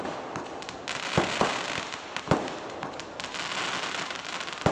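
Fireworks going off: a dense crackling hiss of burning sparks, broken by sharp bangs every second or so, the loudest pair about four and a half seconds in.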